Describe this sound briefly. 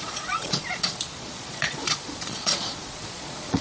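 Hand-operated hydraulic pump being worked to load a ram.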